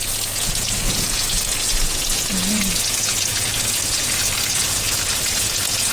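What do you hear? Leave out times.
Bleach water gushing out of an RV's cold-water low point drain line and splashing into a sewer hose funnel below.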